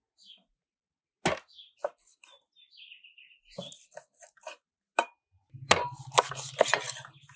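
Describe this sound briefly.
Meat cleaver chopping through raw chicken and bone onto a wooden cutting board: sharp, irregular chops that come in clusters, with short pauses between.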